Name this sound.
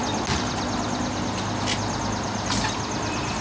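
basketball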